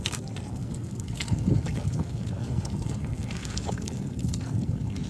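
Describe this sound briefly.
Water lapping and splashing against the hull of a small outrigger boat drifting on a choppy sea, with many irregular small slaps and knocks over a steady low wind rumble on the microphone.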